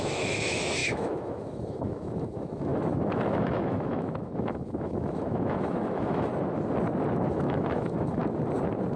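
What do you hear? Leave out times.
Wind buffeting the microphone: a loud, steady low rumble.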